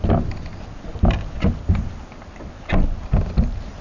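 A wood-framed plexiglass window insert being handled and pushed into a wooden window opening: a series of irregular knocks and bumps, about seven in all, the loudest about two and a half seconds in.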